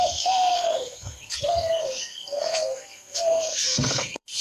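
Birds calling: one bird repeats a short, clear, mid-pitched call several times, some notes dropping at the end, over higher chirping from other small birds. About four seconds in there is a brief knock, and the sound cuts out for a moment.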